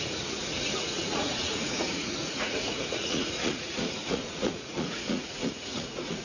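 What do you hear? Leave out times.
Steam train of a Hunslet Austerity saddle tank and Mk1 carriages drawing slowly into a station platform. A steady hiss of steam runs over the sound of the wheels on the rails.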